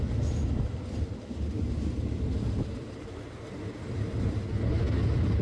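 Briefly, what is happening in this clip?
Passenger carriage of a Thai ordinary train running on the rails, heard through an open window.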